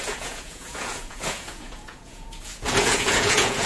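Rustling of a large plastic shopping bag as a hand rummages in it, starting about three seconds in; before that, only light handling clicks.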